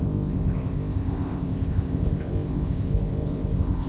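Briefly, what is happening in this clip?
Distant jet airliner passing high overhead: a steady low rumble. A thin, steady, high insect drone runs beneath it.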